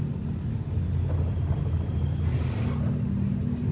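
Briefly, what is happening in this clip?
Steady low rumble of a running motor.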